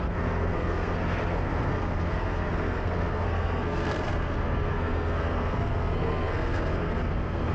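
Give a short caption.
Motor scooter engine running steadily while ridden.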